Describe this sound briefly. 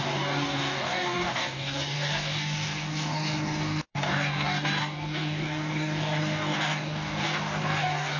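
Engine-driven wood crusher running steadily with a low hum.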